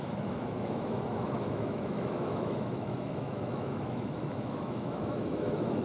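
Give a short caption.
German Panavia Tornado taxiing, its two RB199 turbofan engines running at a steady level with an even rushing jet noise.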